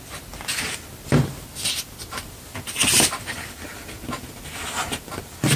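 Paper rustling in short bursts as folded paper airplanes are handled and set down on a table, with a sharp knock just over a second in and a softer thump near the end.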